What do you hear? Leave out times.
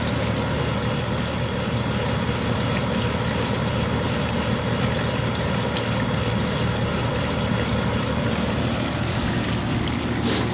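Small pond fountain with a clear bell-shaped head running steadily, water splashing and trickling back into a koi pond, with a low steady hum underneath.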